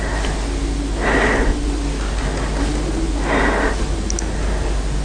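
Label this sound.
breathing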